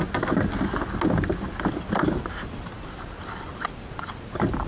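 Irregular knocks and clatters of handling against a plastic kayak hull while a small hooked fish is worked off a lure, the sharpest about a second and one and a half seconds in, with another knock near the end.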